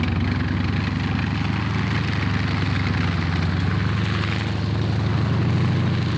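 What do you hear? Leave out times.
M4 Sherman tank driving across a field.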